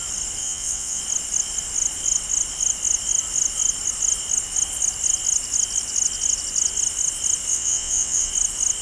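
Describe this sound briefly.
Crickets chirping in a fast, even pulse of high chirps, over a lower steady insect trill.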